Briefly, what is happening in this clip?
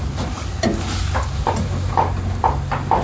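A metal ladle scraping and knocking irregularly against a stainless-steel pot as chunks of raw pork are stirred into curry paste, with the meat sizzling in the hot pot.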